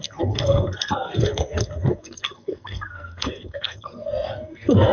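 Close-miked chewing of soft khichuri eaten by hand, two people's wet mouth clicks and lip smacks coming thick and irregular. Near the end there is a short, louder vocal sound that falls in pitch.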